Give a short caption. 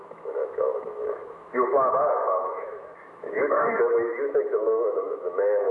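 Men talking on an old, low-fidelity tape recording from 1963: narrow, tinny voices with the lows and highs cut off, in back-and-forth conversation with short pauses.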